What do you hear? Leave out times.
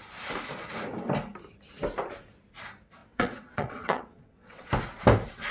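Plastic hand-vacuum parts being handled and fitted together, the extension stick pushed onto the cleaner, with the motor off. Irregular rubbing and scraping.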